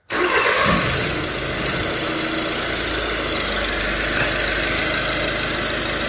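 VW 1.6 TDI CAYC four-cylinder common-rail diesel starting up about a third of a second in and settling straight into a steady idle. It runs on a freshly fitted, coded second-hand cylinder 2 injector, with all four injectors' quantity deviations close together and within spec.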